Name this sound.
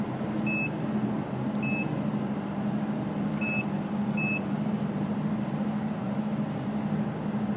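touchscreen beep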